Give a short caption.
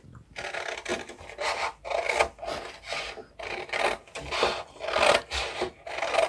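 Scissors cutting a long strip of coloured paper along a folded crease.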